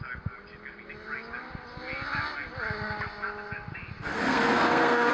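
Racing engines on a circuit, their notes rising and falling as they rev. About four seconds in, the engine sound suddenly becomes much louder and fuller and stays loud.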